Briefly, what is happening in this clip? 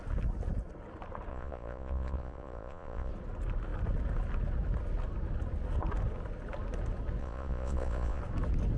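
Wind buffeting the microphone and the rumble of a RadRover 5 electric fat-tire bike riding a dirt trail, growing louder as it gathers speed, with scattered short clicks and rattles.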